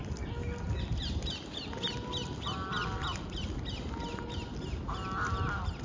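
Waterfowl on a park lake calling: two short honks about three seconds apart, while a small bird gives a rapid run of high, falling chirps, about four a second, over a low background rumble.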